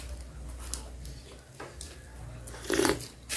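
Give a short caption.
Close-up chewing and biting of boiled beef tendon with fresh greens, wet and crunchy mouth sounds.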